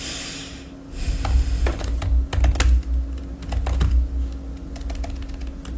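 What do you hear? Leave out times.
Typing on a computer keyboard: quick, irregular key clicks in runs with brief pauses. A faint steady hum runs underneath.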